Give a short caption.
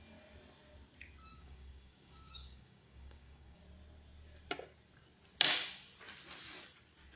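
A metal spoon and fork clinking and scraping as food is scooped from a paper wrapper: a series of sharp clicks.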